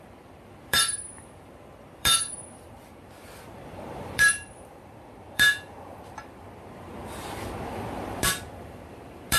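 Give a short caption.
Hand hammer striking red-hot rail-spike steel on an anvil.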